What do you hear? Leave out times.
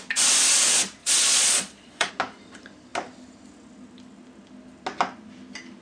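Short hissing blasts from a can of compressed air blowing wet alcohol ink across the painting surface.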